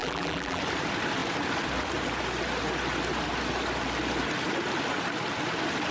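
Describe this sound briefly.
Water from a backyard pond waterfall spilling over several stone ledges into a rock-lined stream and pool: a steady rushing and splashing.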